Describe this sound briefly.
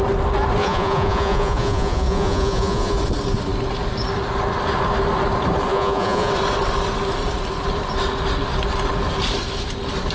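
Diamondback Overdrive hardtail mountain bike rolling on asphalt on WTB ThickSlick tyres: a steady hum from the tyres and drivetrain over rolling road noise.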